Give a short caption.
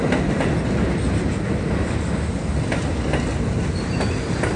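An R160 New York subway train runs into an elevated station, its wheels clattering over rail joints, with a steady high squeal over the rumble.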